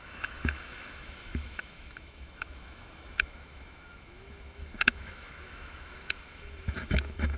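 Muffled low rumble of wind and surf on a hand-held camera's microphone, with scattered sharp clicks and a few knocks from the camera being handled, heaviest about six and a half seconds in.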